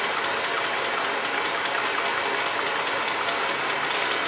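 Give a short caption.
Small hot-air Stirling engine running steadily, its pistons and rod linkage knocking in a fast, even rhythm, over the steady hiss of the blowtorch that heats it.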